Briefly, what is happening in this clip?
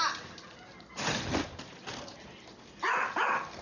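Foil balloons crinkling and rustling as they are handled.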